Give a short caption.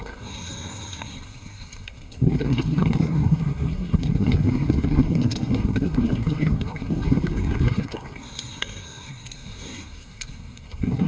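Scuba diver breathing through a regulator, heard through the camera housing underwater.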